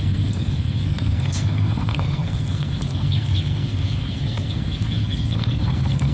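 A few light clicks and taps from handling a wire snake trap, over a steady low hum.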